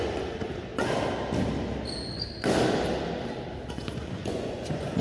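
Badminton rally: rackets striking the shuttlecock with sharp, echoing hits, two loud ones about one and two and a half seconds in, then fainter hits and footfalls on the court. A short high squeak comes just before the second loud hit.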